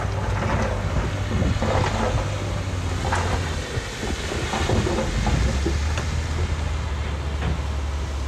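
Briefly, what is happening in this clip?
Heavy diesel construction machinery running, its engine working harder and easing off several times, with scattered knocks and clatters.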